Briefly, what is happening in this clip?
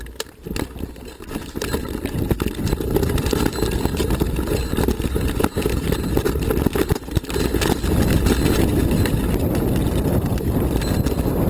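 Mountain bike rolling down a rocky dirt trail, heard through a handlebar-mounted camera: a dense, uneven rumble of tyre noise with constant knocks and rattles as the bike jolts over stones and roots.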